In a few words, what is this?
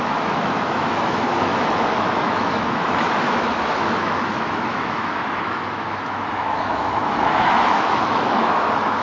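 road traffic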